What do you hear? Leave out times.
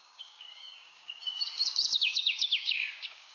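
A songbird singing.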